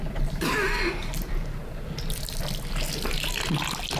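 Water poured in a thin stream from a plastic bottle held high, splashing into and around an open mouth, from about two seconds in. A short, loud voice sound about half a second in.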